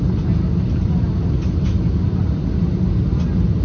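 Steady low cabin rumble inside an Airbus A320-214 on the ground before takeoff, with a few faint ticks.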